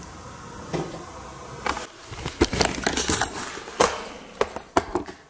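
An irregular run of sharp knocks and clatters, sparse at first and then a rapid cluster in the middle, with a few last knocks before the background hiss suddenly falls away.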